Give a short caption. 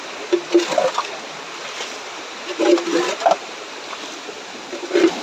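A rocky stream running steadily.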